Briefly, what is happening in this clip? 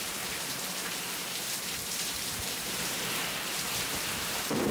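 Steady rain falling through a thunderstorm, with two rolls of thunder.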